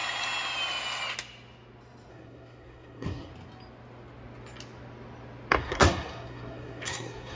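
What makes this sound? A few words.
impact wrench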